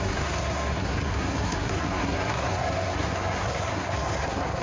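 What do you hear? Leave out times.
Junkkari HJ500 wood chipper driven by a Valtra T190 tractor, running at a steady speed, with louder, noisier spells of chipping as the crane feeds logs in.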